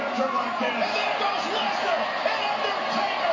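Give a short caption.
Wrestling broadcast playing from a TV: indistinct commentary voices over steady arena crowd noise.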